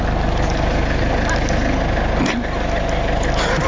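Steady low outdoor rumble with faint voices behind it, and one sharp knock about halfway through.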